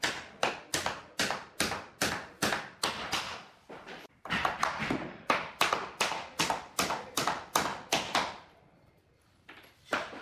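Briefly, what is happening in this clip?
Claw hammer tapping a bamboo skirting board into place along the wall.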